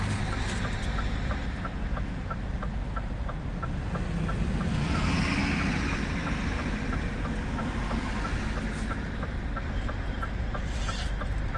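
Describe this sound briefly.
Scania S500 truck cab: a steady low rumble of engine and road noise.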